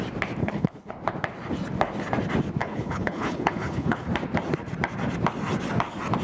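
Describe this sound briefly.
Chalk writing on a blackboard.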